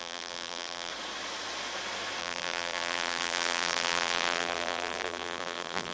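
Motor vehicles running on a road, with a rushing noise that swells to a peak around the middle and fades, and a single sharp click near the end.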